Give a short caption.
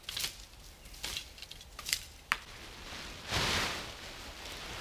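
A few sharp clicks.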